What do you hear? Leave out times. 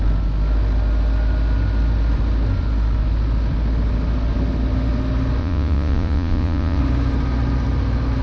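A car being driven, heard through a car-mounted action camera: a steady, heavy low rumble of road and wind noise on the microphone, with the engine's tone slowly rising and falling as the speed changes.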